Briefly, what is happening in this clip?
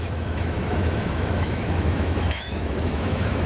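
Freight train of covered hopper cars rolling past close by: steady wheel and rail noise.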